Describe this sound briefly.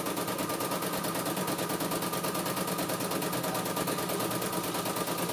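CNY E900 computerized embroidery machine stitching steadily, its needle clattering in a rapid, even rhythm.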